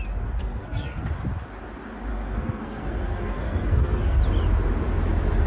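A flock of starlings in a treetop giving short, thin whistles that slide downward, several scattered through a few seconds, over a low rumble of wind on the microphone.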